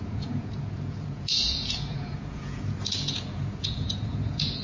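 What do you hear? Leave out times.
Hands handling small plastic toy pieces and paper from Kinder Joy eggs.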